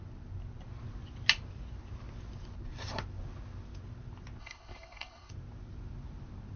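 Handling of plastic makeup packaging on a table: one sharp plastic click about a second in, a short scraping rustle a couple of seconds later, then a few light clicks as cosmetic containers and a squeeze tube are picked up and moved.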